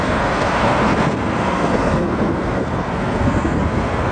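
Articulated city bus driving off through an intersection, heard within steady, loud city traffic noise. A car passes close by near the end.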